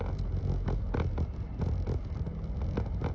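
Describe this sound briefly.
Steady low road and engine rumble inside a moving car's cabin, with scattered light clicks and knocks.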